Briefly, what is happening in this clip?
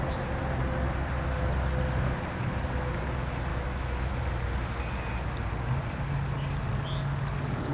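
Steady location hum with a few short high chirps.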